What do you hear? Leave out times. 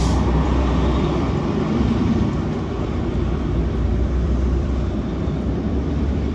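Heavy fire engines' diesel engines running as they pull away, a low rumble that fades steadily.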